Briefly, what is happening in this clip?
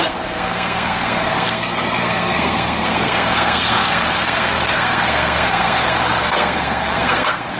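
Water rushing steadily through a Hydrovent hydraulic ventilation nozzle set into a burning shipping container, over a steady engine hum. A few sharp knocks.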